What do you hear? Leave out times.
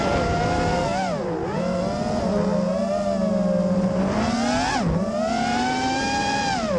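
Whine of a 5-inch FPV quadcopter's Racerstar 2205 2300kv brushless motors and props in freestyle flight.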